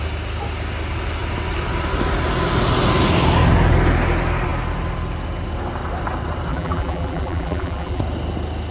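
A motor vehicle passing, its noise swelling to a peak about three and a half seconds in and falling in pitch as it fades, over a steady low engine hum. Two short low thumps come near the end.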